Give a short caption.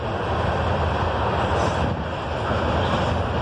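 Freight train cars rolling across a trestle: a steady rumble of the passing train.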